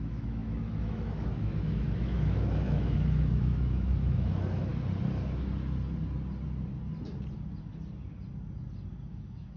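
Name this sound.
vehicle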